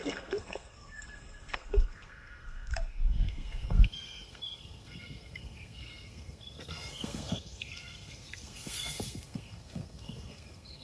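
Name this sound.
paddle splashing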